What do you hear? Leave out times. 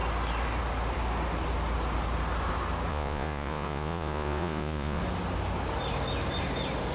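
Steady low rumbling background noise with a faint hum, unchanging throughout.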